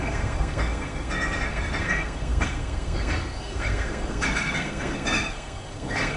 from/behind window, Mladinska, Maribor, Slovenia - lentil soup
16 October 2014